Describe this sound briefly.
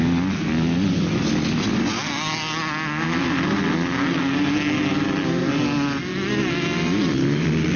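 Several motocross bikes racing past together, their engines overlapping and revving up and down again and again as they are ridden hard through the turns.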